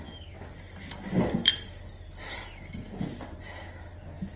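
Sneakers landing on the seat of a metal chair during alternating jump step-ups, the chair clinking and rattling three times.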